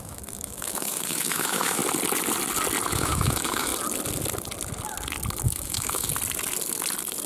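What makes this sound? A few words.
water splashing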